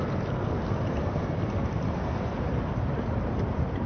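Steady outdoor background noise, mostly a fluctuating low rumble with a faint hiss and a few light ticks above it.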